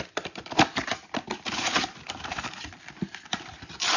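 Cardboard trading-card box being handled and opened by hand: an irregular run of light taps and knocks, then a louder rustling burst about three and a half seconds in.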